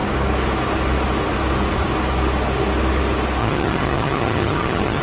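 Steady, faint background hiss with a low hum: room tone, with no distinct sounds.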